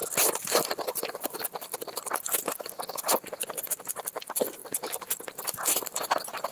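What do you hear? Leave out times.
Close-miked eating by hand: wet chewing and lip smacks, with fingers squishing and mixing rice and curry, heard as a rapid, irregular run of clicks and smacks.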